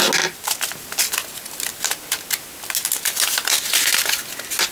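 Scissors snipping open a paper seed packet: a scatter of small clicks and paper crinkling. Near the end comes a short rustling hiss as zinnia seeds are shaken out of the packet onto a plastic plate.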